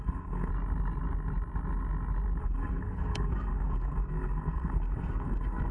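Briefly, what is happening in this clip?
Mongoose Argus fat-tyre bike rolling along a gravel forest road: a steady, loud, low rumble of the tyres on the gravel, heard through the bike-mounted camera.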